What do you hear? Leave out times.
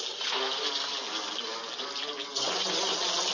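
A man urinating in a long, loud stream into a urinal, heard through a microphone and loudspeaker.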